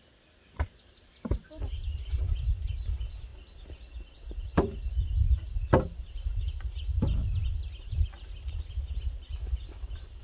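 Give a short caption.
A wooden fence post being pounded into the ground.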